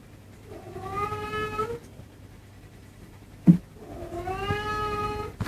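A cat meowing: two long, drawn-out meows that rise slightly in pitch, about three seconds apart.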